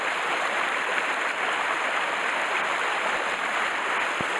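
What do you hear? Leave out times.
Mountain stream running steadily over rocks and small cascades, a constant rush of water.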